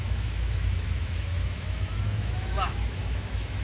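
Steady rushing of water cascading over a stone fountain wall, heard as a constant deep rumble with a hiss above it.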